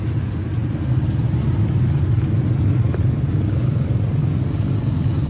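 Steady low rumble of a vehicle engine running, with a brief high two-note chirp near the end.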